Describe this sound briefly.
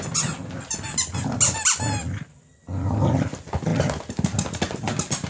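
A Cardigan Welsh corgi scrambling about on a wooden floor in an excited frenzy, with paws scrabbling and knocking and several short high squeaks.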